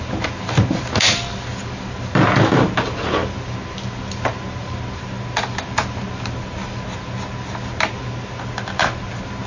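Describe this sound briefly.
Scattered sharp clicks, taps and knocks of hands and a screwdriver on a laptop's plastic case as it is turned over and the screws and access panel on its underside are taken off.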